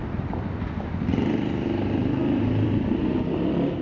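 Street traffic: a motor vehicle's engine running as it passes, growing louder about a second in.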